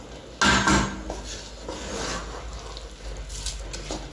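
Wooden spatula stirring uncooked rice and vegetables in a metal pot: two sharp knocks of the spatula against the pot a little after the start, then quieter scraping and rustling of the grains.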